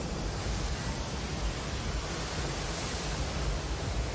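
Steady rushing of a flooded river in torrent: a dense, even wash of water noise.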